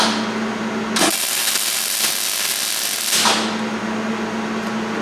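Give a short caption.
Gas-shielded MIG welder laying tack welds on steel tubing: about six short bursts of welding arc.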